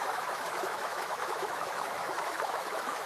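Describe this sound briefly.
Steady rushing noise like a flowing stream, even in level throughout.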